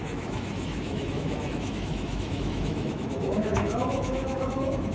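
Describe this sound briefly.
Yellow crayon rubbing back and forth on paper as a honeycomb is coloured in: a steady scratchy shading sound.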